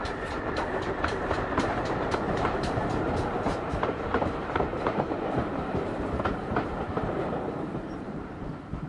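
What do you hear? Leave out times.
A GWR 6400 class 0-6-0 pannier tank steam locomotive and two coaches approach, pass close by with a fast clickety-clack of wheels over the rail joints, and fade away.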